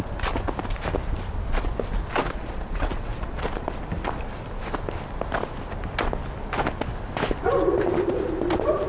Dubois St, Newburgh, NY, USA - Night Walk on Dubois St
Evening stroll after a snow storm. Zoom F1 w/ XYH-6 stereo mic
New York, United States